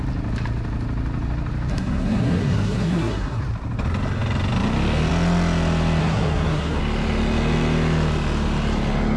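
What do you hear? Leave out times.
ATV engine running while riding.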